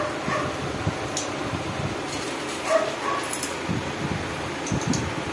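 Dogs whining and giving short yips, a few brief calls about half a second in and again past the middle, over steady low background noise.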